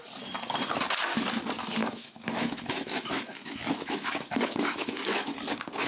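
Bulldog gnawing and scraping at a plastic traffic cone: a busy run of clicks, knocks and scrapes of teeth on hard plastic.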